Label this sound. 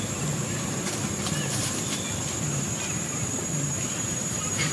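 ambient noise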